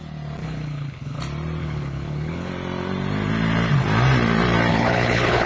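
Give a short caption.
Off-road motorcycle engine running.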